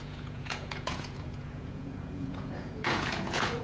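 A few faint clicks, then about three seconds in a short burst of crinkling from a lollipop's plastic wrapper being handled.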